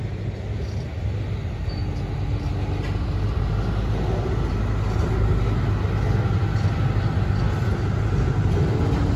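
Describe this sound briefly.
Florida East Coast Railway intermodal freight train rolling by: a steady low rumble that slowly grows louder, with faint thin tones above it.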